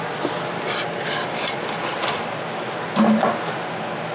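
Cardboard box flaps and foam packing rubbing and scraping as they are handled and folded back, with a few light taps and one louder brief scrape a little past three seconds in.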